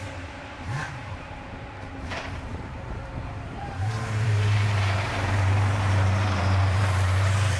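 Race car engine running, with a quick rev blip about half a second in, then from about halfway a louder engine note held at one steady pitch.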